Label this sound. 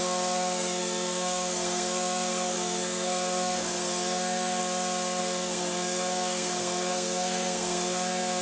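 string trimmer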